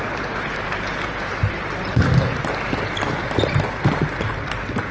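Table tennis rally: the ball clicks off the bats and the table at irregular intervals, with one much louder knock about two seconds in, over a steady hall crowd murmur.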